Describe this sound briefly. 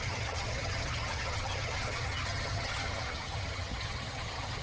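Garden koi pond waterfall: water trickling and splashing down stacked-stone cascades into the pond in a steady rush.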